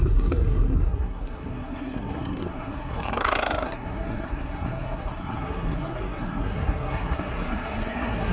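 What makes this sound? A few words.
wind noise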